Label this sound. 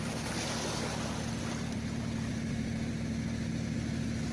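waves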